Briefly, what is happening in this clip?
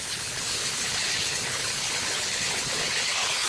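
Gas cutting torch hissing.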